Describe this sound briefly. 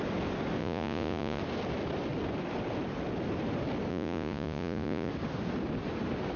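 Lower Falls of the Yellowstone River: a loud, steady rush of water plunging over the falls, heard close up from the brink, with some wind on the microphone.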